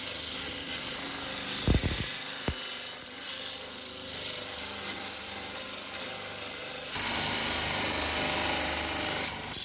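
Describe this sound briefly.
A steel scribe scratching along the edge of a template onto a steel plate.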